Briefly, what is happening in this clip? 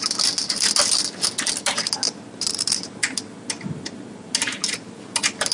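Small hand screwdriver turning out screws from the steel drive-bay frame of a computer case: spells of rapid, light clicking and ticking, with short pauses between them.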